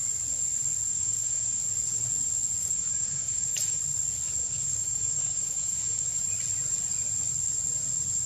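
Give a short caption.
Steady high-pitched insect drone.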